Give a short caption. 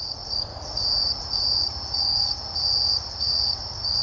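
A cricket trilling on one high pitch, with short breaks.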